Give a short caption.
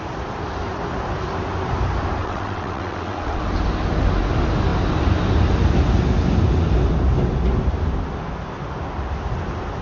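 River water rushing steadily over shallow rapids.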